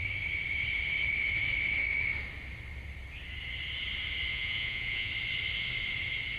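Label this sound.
insects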